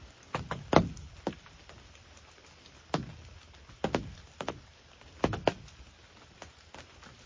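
About a dozen scattered single knocks and taps at irregular spacing, each a sharp tap with a short low thud after it.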